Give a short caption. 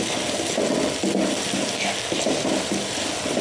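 Chopped onions sizzling in hot oil in a wok, stirred with a spatula that scrapes and knocks against the pan in an irregular run of strokes. The onions are at an early stage of frying, being softened without browning for a curry gravy base.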